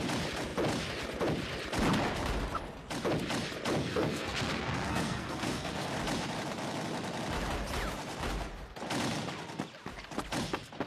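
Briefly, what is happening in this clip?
Dramatised gunfire in a night firefight.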